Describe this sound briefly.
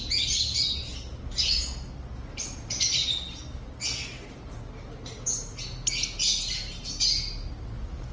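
A flock of Fischer's and masked lovebirds chattering.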